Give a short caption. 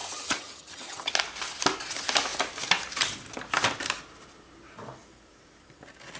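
Crinkling and rustling of something being handled.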